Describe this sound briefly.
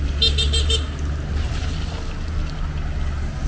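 Street traffic heard from a moving bicycle, under a steady low rumble.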